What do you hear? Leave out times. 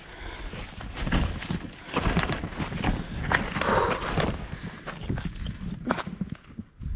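Footsteps crunching on a rocky, sandy trail as a loaded touring bike is pushed uphill, with irregular clicks and knocks from the bike and its bags.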